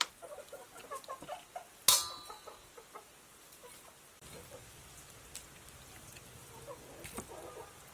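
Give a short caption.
A cleaver chopping raw chicken on a wooden chopping block.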